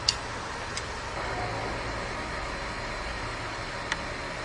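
Steady background noise with a low hum, broken by a few faint, short clicks.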